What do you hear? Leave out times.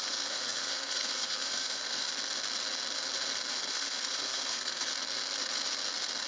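A milling machine running.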